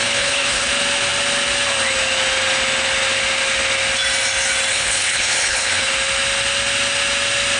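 Corded circular saw cutting through a wooden board, with an angle grinder and an air compressor running at the same time, all three drawing on the truck's outlets under load. A steady motor whine holds throughout, and the cutting noise grows harsher from about three and a half to five and a half seconds in.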